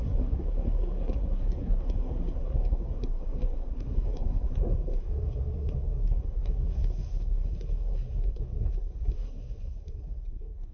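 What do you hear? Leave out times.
Ford F-150's 3.5-litre twin-turbo EcoBoost V6, heard from inside the cab under hard acceleration.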